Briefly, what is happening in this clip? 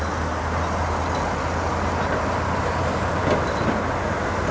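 Road traffic: a steady low engine drone with tyre noise, as a heavy dump truck and cars pass on the street.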